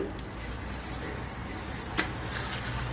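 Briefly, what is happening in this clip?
Wet mouth sounds of eating crayfish tails: sucking and chewing, with a few sharp clicks.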